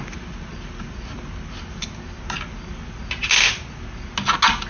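Handling noise from working on a speaker cabinet: a few faint clicks and one short scrape about three and a half seconds in, with a few more clicks near the end, over a low steady hum.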